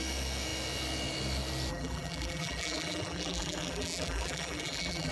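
Electric dual-action polisher running steadily at a speed setting of about 3,500, its foam pad buffing a carbon-fibre hood: a constant motor whine over a low hum.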